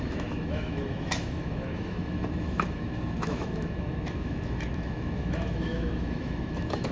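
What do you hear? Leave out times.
Products being taken from a cardboard box and set onto store shelving.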